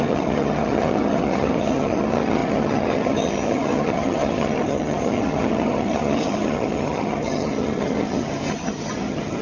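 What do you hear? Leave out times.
Diesel locomotive hauling a passenger train across a steel truss viaduct.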